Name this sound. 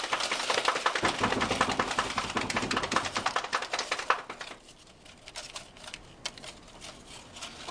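drum roll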